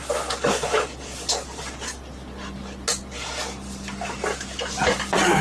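Cardboard boxes and packaging being handled: scattered rustles and scrapes, a sharp tap about three seconds in, and a louder scuffle of cardboard near the end.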